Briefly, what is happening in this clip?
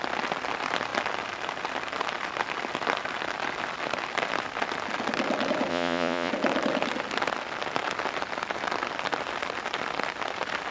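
Heavy downpour: steady dense rain pattering on hard ground and surfaces.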